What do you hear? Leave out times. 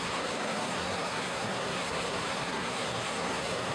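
Creek waterfall spilling over stepped rock ledges into a pool: a steady, even rush of falling water.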